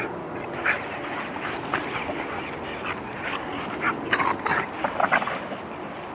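Two dogs play-fighting on grass, with short scuffling and dog noises that cluster between about four and five and a half seconds in.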